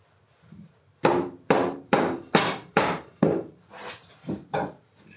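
Knocking on wood: about ten sharp blows at roughly two a second, each with a short woody ring, the last coming after a brief pause near the end.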